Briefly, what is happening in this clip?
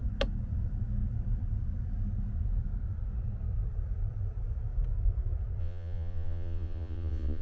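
Sleeper express train running, heard inside the carriage: a steady low rumble of the moving car.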